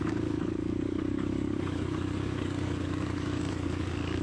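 Shineray 250cc STXE engine running steadily, its note easing a little about two seconds in and picking up again near the end.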